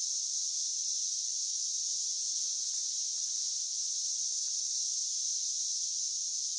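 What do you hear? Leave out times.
Chorus of 13-year periodical cicadas (Brood XIX) massed in the trees: a loud, steady, high-pitched drone that holds without a break.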